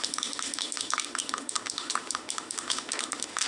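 Pink plastic stirring rod clicking rapidly and irregularly against the sides of a small plastic beaker as it stirs a thick white cream mixture.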